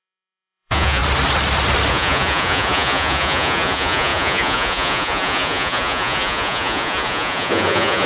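Rain pouring steadily. It cuts in suddenly about a second in after dead silence, with a few sharper drops clicking now and then.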